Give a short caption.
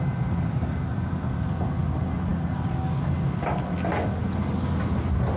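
Caterpillar 320D2 tracked excavator at work: the diesel engine runs steadily while the bucket digs and drags soil, with brief whines and several sharp metal clanks from the bucket and linkage.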